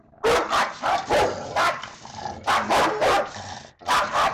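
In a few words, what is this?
dog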